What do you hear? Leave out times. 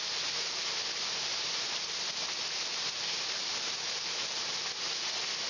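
Heavy thunderstorm rain pouring down steadily, an even, dense hiss that holds at one level throughout.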